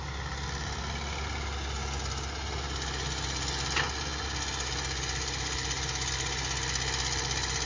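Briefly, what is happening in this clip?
Diesel engines of a tracked excavator and a dump truck running steadily at a dig site, with a couple of sharp knocks.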